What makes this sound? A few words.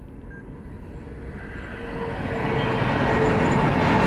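train horn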